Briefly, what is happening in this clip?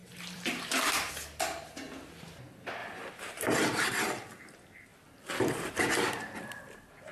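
A large kitchen knife chops raw meat on a wooden cutting board, and pieces are scraped off into an aluminium pot, heard as a few separate knocks and scrapes.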